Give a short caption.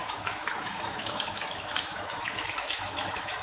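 Battered bone-in chicken pakoda pieces deep-frying in hot oil: a steady sizzling hiss scattered with many small crackles and pops.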